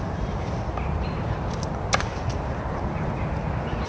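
A knife blade cutting into a wooden stick to carve a point: a few light clicks and one sharper snick about two seconds in, over a low steady background rumble that stops at the very end.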